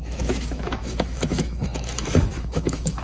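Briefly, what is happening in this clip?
Utility knife slicing and tearing through car floor carpet: irregular scraping cuts with scattered sharp clicks and a few louder snaps.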